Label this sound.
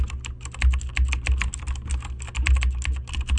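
keyboard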